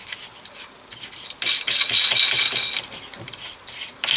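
Steel-on-steel rattling and scraping with a ringing tone for about a second and a half, as a locking screw with a knob is fitted by hand into a steel lathe toolpost, then a single sharp click near the end.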